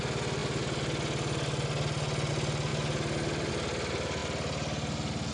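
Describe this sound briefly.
An 8 hp single-cylinder gas engine drives a homemade bandsaw mill and runs at a steady speed.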